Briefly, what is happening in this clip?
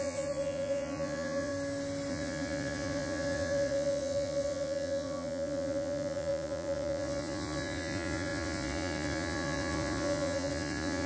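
StyleCNC STM1325C CNC router spindle running with a steady whine over a rushing noise, machining wooden tenon rails.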